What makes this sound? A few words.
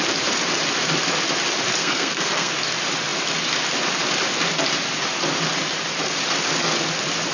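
rain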